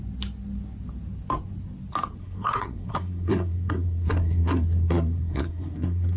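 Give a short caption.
A person chewing a lump of edible chalk close to the microphone.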